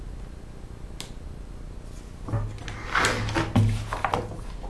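A single light click about a second in, then about two seconds of rustling and clicking from handling a plastic miniature sprue and magazine on a desk.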